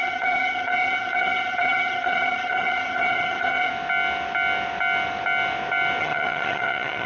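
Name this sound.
freight train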